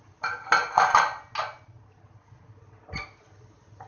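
A spoon clattering and clinking against a stainless-steel pressure cooker as cooked beans and potatoes are stirred: a run of clinks about half a second in lasting about a second, then a single knock about three seconds in.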